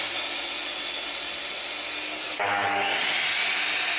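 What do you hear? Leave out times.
Bosch mitre saw switched on.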